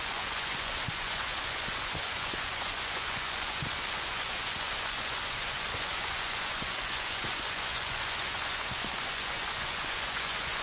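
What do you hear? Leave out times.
Steady rain falling, an even hiss with a scattering of louder individual drop strikes standing out now and then.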